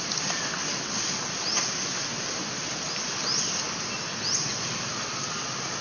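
Forest ambience: a steady high insect drone with a few short rising chirps.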